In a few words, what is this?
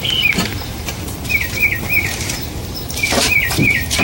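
bird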